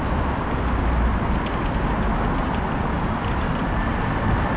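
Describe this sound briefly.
Steady city street ambience: a continuous traffic hum with a low rumble underneath.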